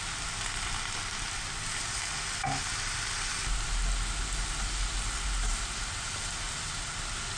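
Thin slices of beef sizzling in a hot oiled cast-iron pan as they are laid in and turned with tongs, a steady frying hiss with one brief tap about two and a half seconds in.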